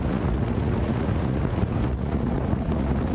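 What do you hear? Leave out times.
3DR Solo quadcopter's electric motors and propellers running in flight: a steady buzzing hum whose pitch shifts slightly, mixed with wind rushing over the microphone.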